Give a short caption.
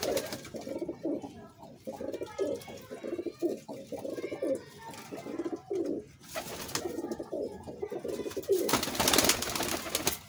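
Domestic pigeons cooing over and over, several birds overlapping.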